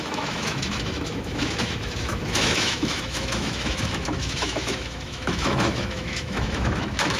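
Hydraulic excavator running while its bucket scrapes under and lifts a broken concrete slab tangled in steel rebar, with crunching concrete and dirt and rubble sliding off. Louder scraping surges come about two seconds in and again near the end.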